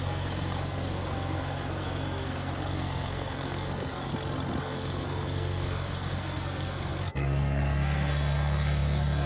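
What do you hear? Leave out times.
Cessna 182T's six-cylinder piston engine and propeller running steadily at low power.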